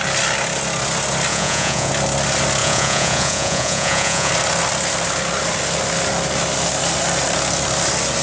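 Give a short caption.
A small engine running steadily at a constant speed, without revving.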